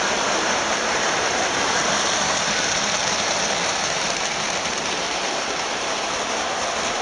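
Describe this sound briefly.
Vintage Marx electric toy trains running on three-rail tinplate track: a steady rattling whir of small motors and metal wheels.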